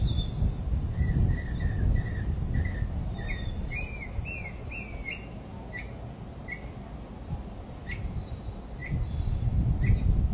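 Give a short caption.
Several wild birds chirping and trilling in many short, quick notes, over a low, uneven rumble that swells and fades.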